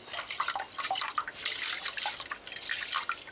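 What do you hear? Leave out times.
Ingredients dropping into a steel pot of water, a run of splashes and clatter.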